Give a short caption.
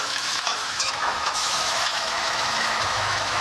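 Onions and marinated mutton sizzling in hot oil in a metal kadai while a metal spatula stirs and scrapes the pan.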